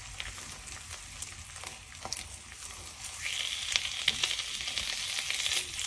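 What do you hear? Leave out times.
Food sizzling in a frying pan.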